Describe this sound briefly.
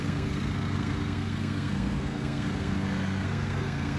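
Lawn mower engine running steadily while mowing, holding an even pitch.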